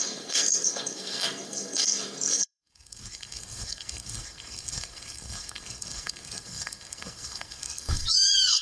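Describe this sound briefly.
Light clicks and taps as a cat plays with a small ball on a string, over a steady hum.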